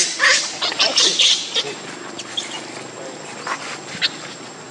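Macaque squealing in a quick run of high-pitched cries over the first two seconds, then falling quiet apart from a few faint rustles.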